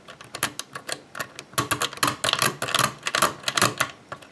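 A steel lock pick working the pin stacks of a Winkhaus euro-cylinder pin-tumbler lock under light tension: a run of quick, sharp metallic clicks and ticks. The clicks are scattered at first, crowd together through the middle, then thin out again.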